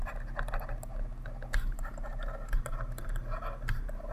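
Stylus tapping and scratching on a tablet screen while handwriting, a string of light irregular clicks, over a steady low electrical hum.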